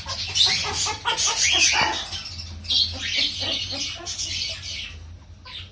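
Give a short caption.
Very young Pomeranian puppies whimpering and squeaking in high-pitched cries that come in clusters on and off.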